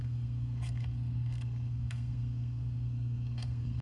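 A ratchet tightening the oil separator's bracket bolt: a few single sharp clicks at uneven spacing over a steady low hum. The sound cuts off suddenly near the end.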